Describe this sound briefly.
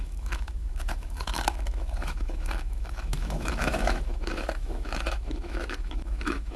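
Edible clay with a creamy paste being bitten and chewed close to the microphone.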